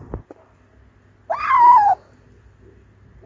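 Young ginger kitten meowing once, about halfway through: a single call that rises and then falls in pitch.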